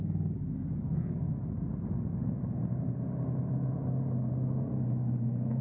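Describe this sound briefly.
Engines of vintage race cars running steadily at low revs as the cars roll slowly past, a loud, deep, even drone.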